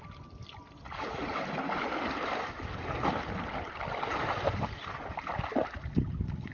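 Shallow muddy water splashing and churning as a woven bamboo fish basket is shoved through it, starting about half a second in and going on for several seconds before easing off near the end.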